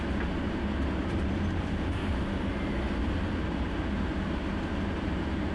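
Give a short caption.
Coach bus engine and road noise heard from inside the cabin, a steady low rumble.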